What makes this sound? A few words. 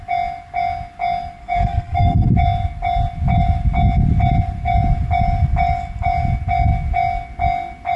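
level crossing bell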